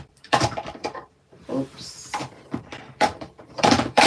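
A scattered series of light knocks and clatters as stamping supplies are handled and rummaged through in a storage box.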